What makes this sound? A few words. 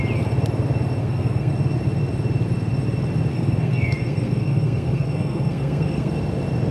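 motorcycle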